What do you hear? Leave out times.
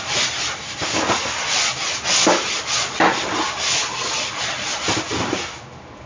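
Scrub brush scrubbing a kitchen floor by hand in quick, repeated back-and-forth strokes.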